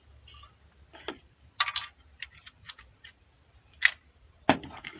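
Irregular sharp metallic clicks and taps of a hand tool being worked on a spark plug in the engine bay. There are a dozen or so, spread out, and the loudest two come near the end.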